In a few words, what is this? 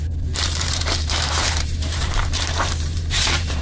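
rustling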